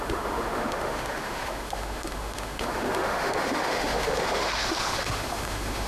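Soft, steady wash of running or lapping water, swelling a little in the middle.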